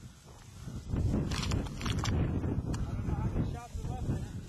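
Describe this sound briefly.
Wind buffeting the microphone.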